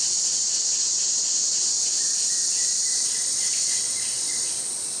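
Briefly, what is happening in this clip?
Tropical rainforest ambience: a steady high-pitched insect chorus, the loudest sound.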